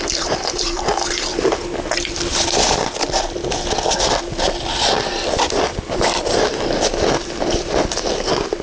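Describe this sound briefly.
Crushed ice being bitten and chewed: many sharp crunches and crackles, with squeaky crumbling as lumps of ice are squeezed and scooped by hand from a metal bowl. A steady hum runs underneath.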